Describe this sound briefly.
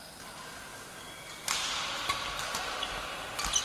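Badminton play on an indoor court.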